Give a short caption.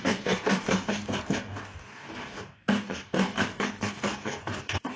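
Wire whisk beating thin rice batter in a bowl.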